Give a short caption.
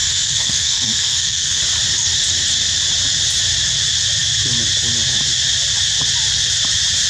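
Steady, high-pitched chorus of insects, unbroken throughout, over a low background rumble.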